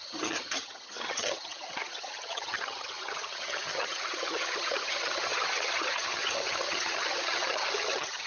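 A few sharp knocks and clatters in the first second and a half, then a shallow stream running steadily over a gravel bed.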